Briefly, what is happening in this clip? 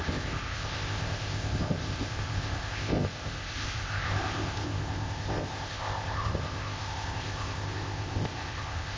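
Sightseeing cruise boat's engine running with a steady low drone while under way, with wind buffeting the microphone.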